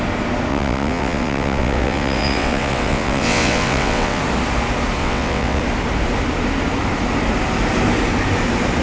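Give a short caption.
Two-car Hong Kong Light Rail train (cars 1080 and 1207) pulling away from the platform.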